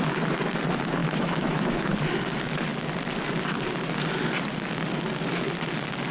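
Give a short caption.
Freezing rain falling steadily in an ice storm, a continuous hiss dotted with many small ticks.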